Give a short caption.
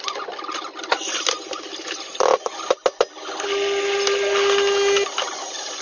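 Metal clinks and clanks of espresso-machine parts being handled at a Breville Oracle Touch.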